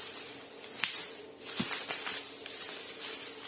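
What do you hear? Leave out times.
Cardboard box and black plastic bubble wrap being handled and folded: scattered rustles and crinkles with a few sharp clicks, over a steady low hum.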